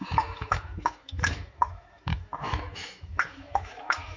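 Plastic toy pieces being handled, giving irregular light clicks and taps.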